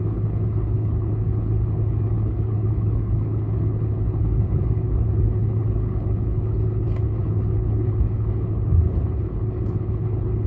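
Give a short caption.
Cabin noise of a Boeing 747-400 taxiing: a steady hum from its four turbofan engines at low taxi thrust over the rumble of the gear rolling on the taxiway.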